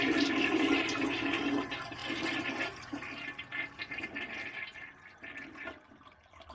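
Toilet flushing: water rushes and swirls down the bowl. It is loudest at first, dies away over several seconds, then cuts off suddenly near the end.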